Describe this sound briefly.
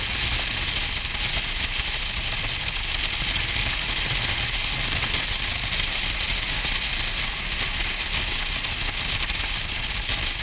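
Motorcycle running at road speed, with engine drone under a steady rush of wind over the camera microphone.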